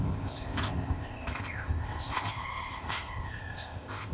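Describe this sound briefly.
A rooster crowing.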